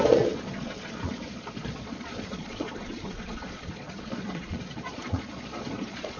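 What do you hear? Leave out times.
Water running or splashing, with a couple of knocks.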